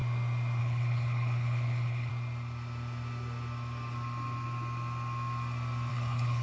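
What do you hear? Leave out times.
Small electric transfer pump running with a steady hum as it pumps biodiesel into the finishing tank.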